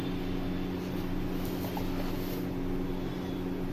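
A steady low machine hum with an even hiss behind it, unchanging throughout.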